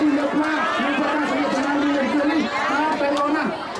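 A voice speaking loudly and without pause over the chatter of a crowd.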